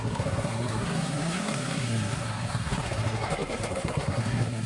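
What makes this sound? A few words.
motorcycle engine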